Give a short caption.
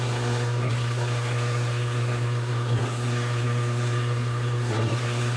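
Electric bench buffer running with a steady low hum while a forged aluminium piston crown is pressed against its spinning white polishing wheel. The sound swells briefly a few times.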